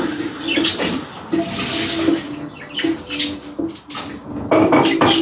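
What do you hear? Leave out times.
Pet budgerigars chattering, with short sharp chirps and clicks coming irregularly.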